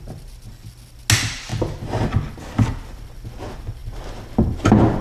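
Scattered knocks and clicks of metal tools and the steel drive shaft against a wooden workbench as a split pin is worked out of an outboard drive shaft with vice grips. A sharp click about a second in and a heavier knock near the end are the loudest.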